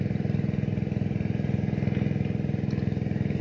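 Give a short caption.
A motor or engine running steadily at an even speed, a constant low drone that does not change.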